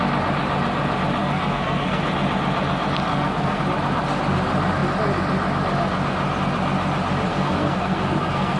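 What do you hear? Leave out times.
Engine of a crawler pile-driving rig running steadily, an even drone.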